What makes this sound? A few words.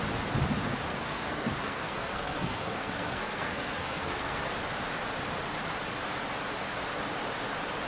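thunderstorm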